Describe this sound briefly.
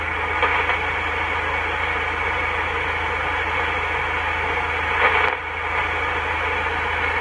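CB transceiver receiving on upper sideband in the 27 MHz band: steady hiss of band static while the set is tuned between channels.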